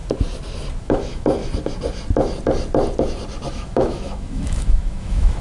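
A stylus writing by hand on a pen-input surface: a string of sharp, irregular taps and short scratches as the pen strikes and lifts while the words are written.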